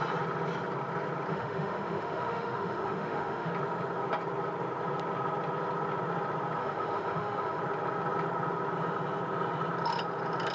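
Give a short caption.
Benchtop drill press motor running steadily, with the bit cutting into the die-cast toy car's rivets in three short stretches.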